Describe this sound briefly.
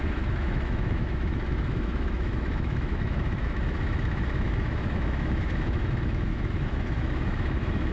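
1937 Matchless Model X's big V-twin sidevalve engine running steadily, a loud, even low rumble with no revving or gear changes.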